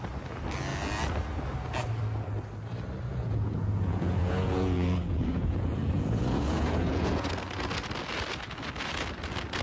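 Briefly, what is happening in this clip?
Motorcycle and scooter engines running and revving, with wind buffeting the microphone.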